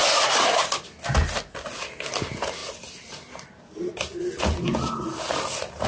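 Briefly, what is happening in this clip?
Cardboard product box and plastic courier bag being handled.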